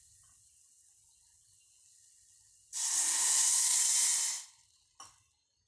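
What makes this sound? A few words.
cooking pot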